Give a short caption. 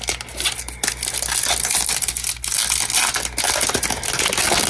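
The plastic wrapper of a trading-card pack being torn open and crinkled in the hands.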